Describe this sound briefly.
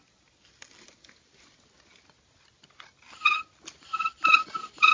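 Bow drill spindle squeaking as the bow is stroked back and forth, a piece of ice serving as the bearing block. After faint scattered clicks and a single squeak.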